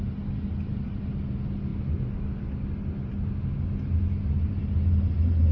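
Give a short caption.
Airliner cabin noise heard at a window seat.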